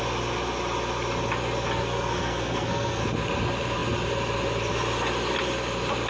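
JCB backhoe loader's diesel engine running steadily while the backhoe scoops soil and lifts the loaded bucket, with a few knocks and rattles from the bucket and soil.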